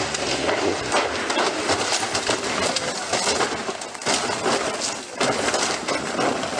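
Rally cars crashing and rolling over: a dense run of crunching impacts and scraping as the bodywork strikes the road and verge.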